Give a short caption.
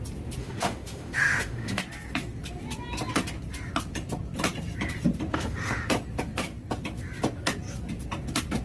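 Heavy cleaver chopping through tuna head and bone on a wooden log chopping block: repeated sharp chops at an uneven pace.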